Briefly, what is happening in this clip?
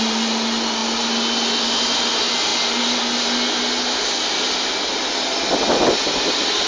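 A twin-engine widebody jet's engines whining during pushback.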